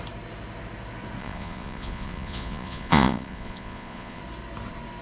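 Light clicks of kitchen tongs picking up fried fish fillets from ceramic plates, with one loud thump about three seconds in, over a faint steady hum.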